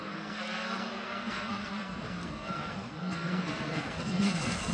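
Skoda Fabia R5 rally car's turbocharged four-cylinder engine approaching, holding a steady note and then rising and falling in pitch with throttle and gear changes about three seconds in, growing louder toward the end.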